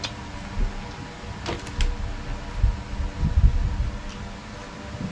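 Fingers handling oyster shells and meat: a few light shell clicks, then soft low handling bumps. A steady faint hum runs underneath.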